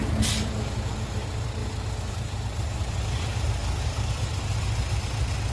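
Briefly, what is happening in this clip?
Small dump truck's diesel engine running at low speed with a steady deep rumble.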